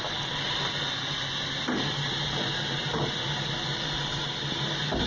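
Low steady hum with water running through the pipework of an IDM Terra ground source heat pump as it is flushed with borehole water, the compressor not yet running. Three sharp knocks, about one and a half, two and a half and four and a half seconds in.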